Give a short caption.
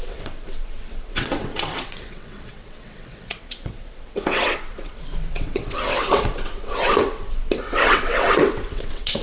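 Plastic shrink wrap being torn and crinkled off cardboard trading-card boxes, mixed with the boxes knocking and sliding as they are handled. The tearing and crinkling comes in several spells.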